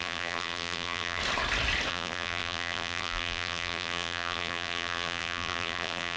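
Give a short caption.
Chicken wings deep-frying in hot oil in cast-iron Dutch ovens: a steady sizzle and crackle.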